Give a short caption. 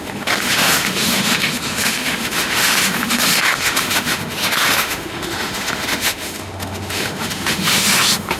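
Rustling and scuffing of nylon rucksack fabric and straps being handled, with scrapes on dry leaf litter.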